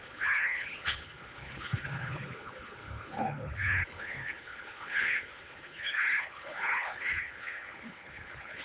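Crows cawing, a string of short, faint calls repeated every half-second to a second, with one sharp click about half a second in.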